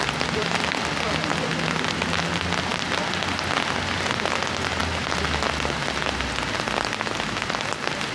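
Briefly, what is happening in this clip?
Rain pattering, a dense, irregular crackle of sharp drop taps.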